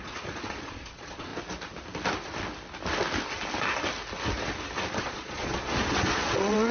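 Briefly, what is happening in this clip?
Brown paper mailing envelope being handled and rummaged.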